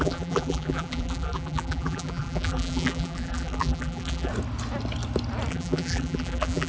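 Yellow Labrador retriever licking her newborn puppy: an irregular run of short wet licking clicks and smacks, over a steady low hum.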